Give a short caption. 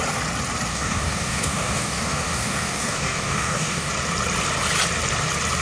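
Steady rush of creek water flowing through a culvert that is being cleared of a beaver dam, with a few faint sharp clicks or snaps now and then.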